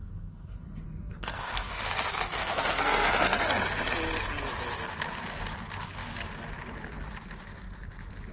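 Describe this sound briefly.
Twin ducted fans of an E-flite A-10 Thunderbolt II 64mm EDF model jet making a low pass over the runway.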